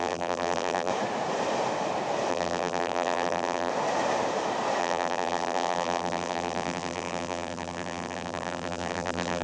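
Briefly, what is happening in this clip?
Locomotive-hauled passenger train approaching and passing at speed.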